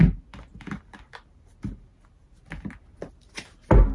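A tarot deck being cut into piles and stacked back together by hand on a cloth-covered table: a scattered series of soft card taps and knocks. The loudest knock comes near the end.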